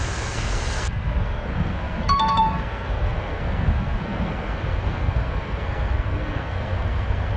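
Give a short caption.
Steady rush of river water under wind buffeting the microphone.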